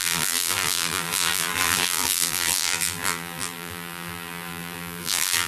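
Clear plastic wrapping crinkling as a wrapped item is handled and opened by hand: quick crackling rustles for about three seconds, a short lull, then another crinkle near the end.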